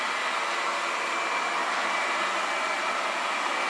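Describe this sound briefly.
Ecovacs Deebot T9+ robot vacuum running steadily while it drives across the floor: an even rush of suction-fan noise with a faint high whine.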